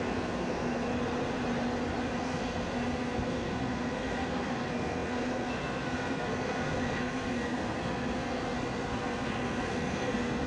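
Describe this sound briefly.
Double-stack intermodal freight train's well cars rolling past at steady speed: a continuous rumble of steel wheels on rail, with a few steady whining tones running through it.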